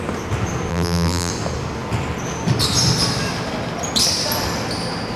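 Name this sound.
basketball game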